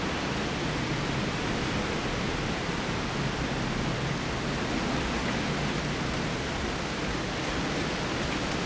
cologne, bruesseler platz, in front of church - wind in trees, night
autumn night, wind in the trees at brüsseler platz, köln
4 November 2010, 23:40